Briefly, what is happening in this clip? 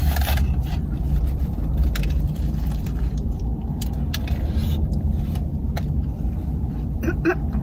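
Close-up chewing and crunching of a Cheesy Double Decker Taco, a soft tortilla wrapped around a hard taco shell, with many short crackles and clicks of mouth and wrapper.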